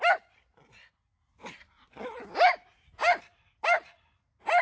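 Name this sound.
dog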